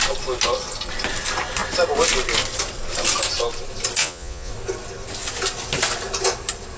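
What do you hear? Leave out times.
Indistinct voices murmuring, mixed with the rustling and clatter of paper and plastic transfer sheets being handled and peeled on a counter.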